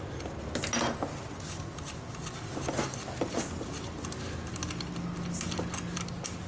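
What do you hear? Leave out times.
Small metal clicks and clinks of nuts and tools as the mounting nuts on a Victor phonograph motor's bolts are loosened and taken off, at an irregular pace.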